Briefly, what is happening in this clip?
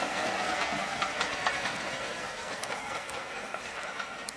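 Heritage passenger train's coaches rolling past on the rails, with wheels clicking over the rail joints. The sound fades steadily as the rear coach passes and the train draws away.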